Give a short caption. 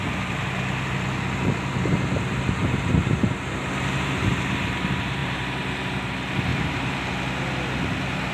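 Heavy truck's diesel engine idling steadily up close, with a few short louder surges of noise over it.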